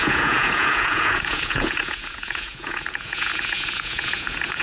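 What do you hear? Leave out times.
Skis hissing through deep powder snow, rising and falling as the skier descends.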